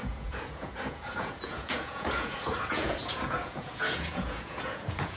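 A dog panting in short, irregular breaths.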